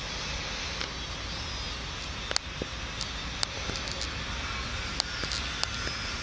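Steady rumbling outdoor background noise, with a dozen or so short sharp clicks scattered through it.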